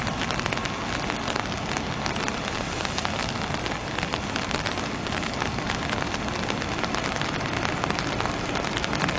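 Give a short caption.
Heavy rain falling steadily, with many sharp drop hits close by.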